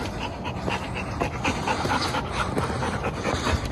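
Golden retriever panting, with a tennis ball held in its mouth, winded from chasing balls.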